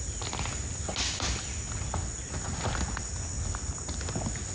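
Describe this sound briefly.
A steady, high-pitched insect chorus, with a horse walking through woodland brush. Its hooves and the undergrowth give scattered cracks and rustles.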